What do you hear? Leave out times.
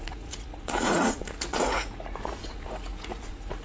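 Close-miked eating of raw red shrimp.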